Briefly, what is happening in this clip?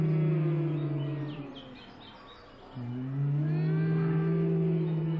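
Low male chanting: one long held note.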